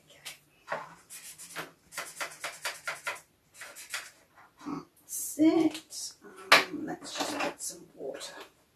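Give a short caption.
A pen colouring on cardboard.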